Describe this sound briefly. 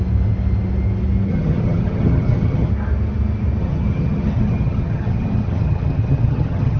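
Forchbahn electric railcar running along street tram tracks, heard from the driver's cab: a steady low rumble of wheels on rail, with a faint high motor whine that drifts slowly up and down as the speed changes.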